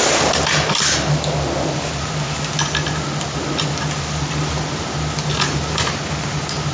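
The tail of a rifle shot echoing and dying away, then the rifle's bolt being worked: a few sharp metallic clicks about half a second in, and fainter clicks after.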